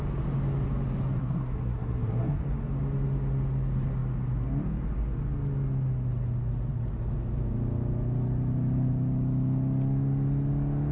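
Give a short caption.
In-cabin sound of a VW Golf GTI TCR's turbocharged 2.0-litre four-cylinder at speed, with steady road rumble beneath.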